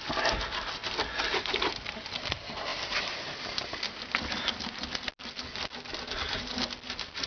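Thick black bitumen mastic being smeared and dabbed by a gloved hand over freshly welded patches on a car's floor pan, making a sticky, crackly squelching and patting. The sound breaks off for an instant a little before five and a half seconds in.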